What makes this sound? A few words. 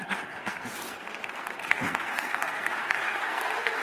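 applause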